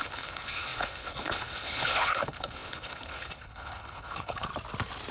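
Rustling and handling noises with a few sharp clicks and knocks, as of camping gear being moved about.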